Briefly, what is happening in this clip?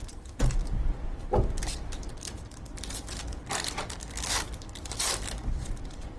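Irregular light clicks and taps of hands working at a desk: computer keyboard and mouse clicks, and the handling of a cardboard trading-card hobby box and its packs.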